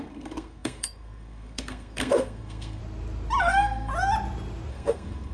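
Shih Tzu puppy making one sharp yap about two seconds in, then a second later three high whimpers, each falling in pitch, with a few light clicks around them.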